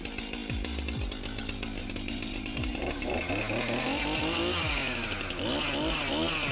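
Stihl MS 261 C two-stroke chainsaw running steadily, then revved up and down in quick repeated throttle blips through the second half, getting louder as it revs.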